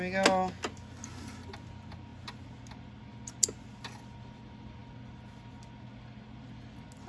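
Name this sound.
sewing machine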